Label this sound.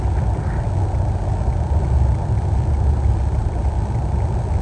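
rumble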